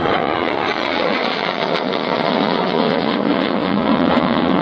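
Steady rushing jet noise from a Swiss Air Force F-5E Tiger II's twin J85 turbojets as the fighter flies past in a climbing turn.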